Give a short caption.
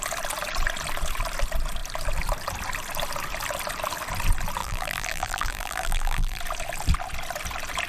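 A small stream running and trickling over rocks, loud and close.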